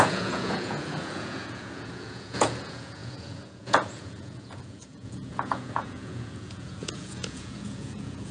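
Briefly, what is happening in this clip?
A handful of separate knocks and scrapes from hands working among edging stones and soil in a garden bed, over a low steady background.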